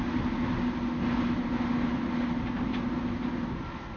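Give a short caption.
A heavy engine running steadily, with a low rumble throughout.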